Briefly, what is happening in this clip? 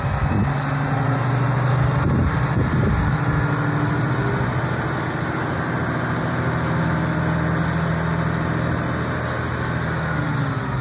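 New Holland T7.290 tractor's six-cylinder diesel engine running as the tractor drives at low speed.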